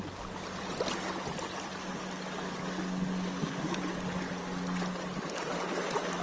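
Small waves washing against shoreline rocks, with a sharp click just after the start and a steady low hum underneath.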